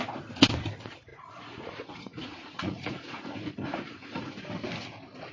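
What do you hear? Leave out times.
Knocks and scraping as a caught tuna is handled on a wooden boat deck.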